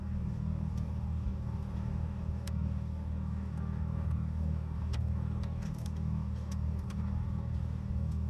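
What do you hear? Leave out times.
Mercury outboard motor running steadily while the boat is under way, a low drone.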